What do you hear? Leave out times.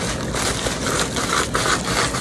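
Bubble wrap crinkling and rustling as it is handled.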